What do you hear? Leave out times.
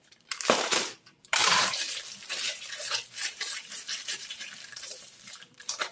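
Metal pot and utensils clinking and scraping on and off.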